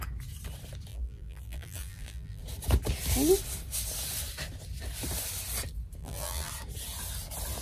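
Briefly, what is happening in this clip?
Paper rustling and rubbing as hands smooth and press glued paper panels flat, with scattered short crinkles and taps from the paper being handled.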